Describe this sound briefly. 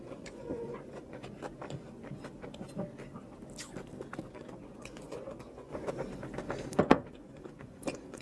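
Close-miked eating by hand: mouth sounds of chewing rice, with fingers scraping a ceramic plate and scattered sharp clicks and taps.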